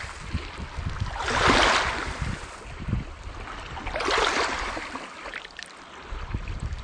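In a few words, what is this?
lake waves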